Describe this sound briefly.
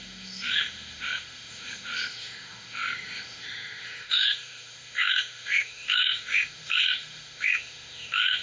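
Toucan calling.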